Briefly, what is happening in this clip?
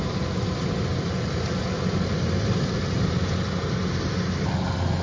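Diesel engine of a Kubota DC-95 tracked rice combine harvester running steadily under load while it cuts and threshes, a continuous low hum.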